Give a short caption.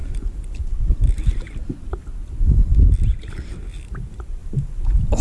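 Wind rumbling on the microphone in irregular gusts, over the sound of the sea around a small boat.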